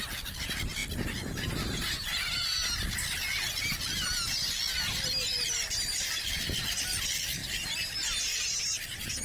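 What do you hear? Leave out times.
A flock of gulls calling, with many overlapping short high squealing cries.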